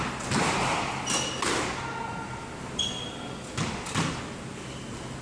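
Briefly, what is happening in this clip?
Squash ball hit by rackets and slapping off the court walls, with shoes squeaking on the wooden floor.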